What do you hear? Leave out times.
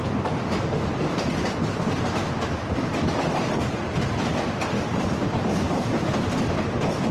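Inside a Thai State Railway passenger coach running slowly: a steady rumble with many small clicks and rattles from the wheels on the rails and the rocking carriage.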